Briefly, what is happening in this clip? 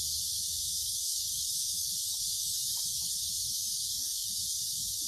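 Steady, dense high-pitched insect chorus.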